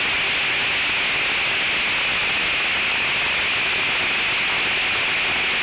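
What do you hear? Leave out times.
Radio-control trainer plane's engine and propeller running steadily, loud and close to the onboard camera, heard as an even, unbroken hissing drone with a faint steady tone underneath.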